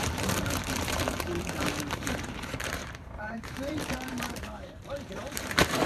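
Plastic zip-top bag crinkling as hands rummage in it for rubber vacuum caps, dying down about halfway through; a sharp click near the end.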